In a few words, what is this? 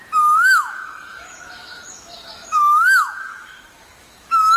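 bird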